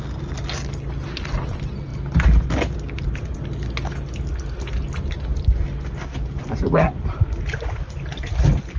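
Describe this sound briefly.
Wet handling of a skinned rabbit carcass over bowls of water: dripping and small splashes. A few short sharp clicks stand out.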